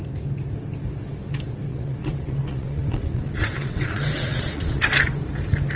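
Scattered small crackles and clicks of walnuts being handled, with a bag of walnuts rustling for about a second and a half, starting about three and a half seconds in, over a steady low hum.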